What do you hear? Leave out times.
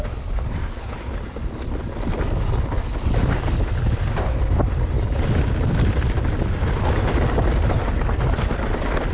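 Mountain bike descending a dirt trail at speed: wind buffeting the microphone, with tyre noise and the bike rattling over rough ground in quick clicks and knocks.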